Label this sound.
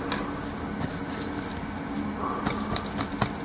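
handling noise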